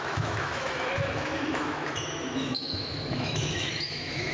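A ball bouncing on a sports-hall floor in scattered thuds, under voices echoing in the hall and short high squeaks.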